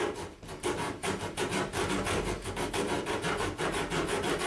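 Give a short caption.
Leatherman Blast multi-tool's folding saw blade cutting through a small block of scrap wood in steady back-and-forth strokes.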